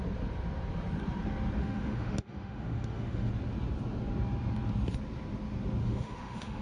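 Keio 8000 series electric train running, heard from inside the car: a steady rumble of wheels and running gear with faint steady tones from the Hitachi GTO-VVVF traction equipment. The sound drops out for an instant about two and a half seconds in.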